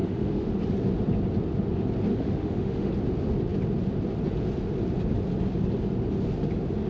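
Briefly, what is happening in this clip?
Steady in-cabin road noise of a Tesla electric car driving on a wet road in rain: a low rumble of tyres on wet pavement with rain hissing on the glass.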